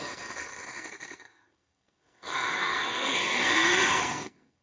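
A woman breathing with a cat-cow stretch. A soft breath in comes first, then after a short pause a longer, louder breath out that swells and stops about four and a half seconds in.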